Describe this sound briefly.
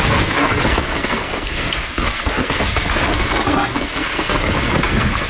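Specialized Turbo Levo Gen 3 e-mountain bike on a fast descent over a dirt trail: tyres rumbling on the ground and the bike clattering with many quick knocks over roots and rocks, under steady wind buffeting on the microphone.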